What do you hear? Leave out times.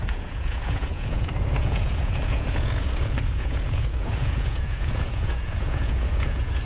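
Mountain bike riding a dirt trail, heard through a GoPro Hero 11 action camera: wind buffets the microphone with a heavy rumble, over the rattle and knocks of the bike and tyres on rough ground.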